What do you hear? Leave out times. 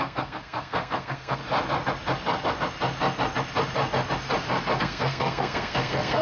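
Steam train sound.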